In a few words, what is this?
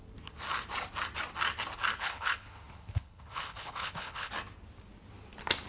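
pencil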